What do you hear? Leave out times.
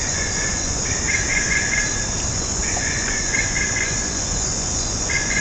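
Night insect chorus of crickets and other insects: steady high trills with rhythmic pulsed chirping, over a hiss in the first part.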